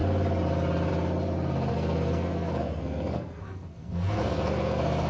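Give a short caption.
Monster truck ride vehicle's engine running under throttle, loud and steady.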